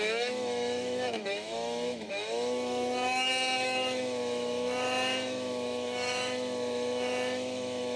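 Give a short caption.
Ski-Doo snowmobile engine held at high, steady revs while ploughing through deep powder, with a few brief dips in the throttle.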